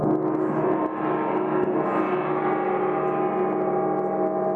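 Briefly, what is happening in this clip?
Hand-hammered flat gong struck with a soft-headed mallet, ringing with many overlapping tones.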